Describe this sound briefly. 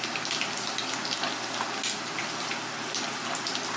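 Floured pieces of crocodile fish deep-frying in hot oil.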